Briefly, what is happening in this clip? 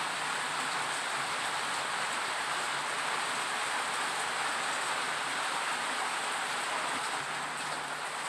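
A steady hiss.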